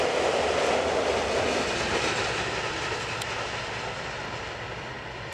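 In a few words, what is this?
train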